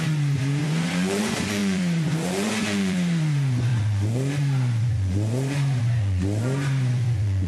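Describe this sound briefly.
Toyota Vios four-cylinder engine revved repeatedly through an aftermarket exhaust, the note rising sharply and dropping back each time.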